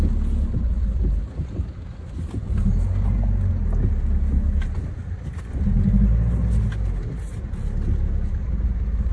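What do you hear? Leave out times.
Skoda Octavia II driving over a muddy dirt track, heard from inside the cabin.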